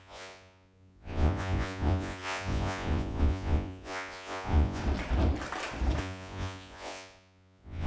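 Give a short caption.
A choir performing a body-percussion piece.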